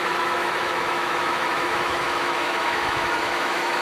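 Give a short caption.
Electric chainsaw mill running steadily, its 3/8-inch ripping chain on a 20-inch bar cutting along a log under automatic feed. A steady machine hum with a held tone runs throughout.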